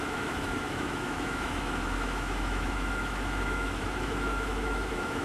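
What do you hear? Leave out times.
Heavy diesel engines of road-paving machinery running steadily, with a steady high whine throughout.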